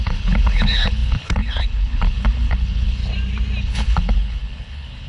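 Low rumble of an open Radiator Springs Racers ride vehicle moving along its track, heard from inside the car, with scattered clicks and knocks. The rumble eases about four and a half seconds in.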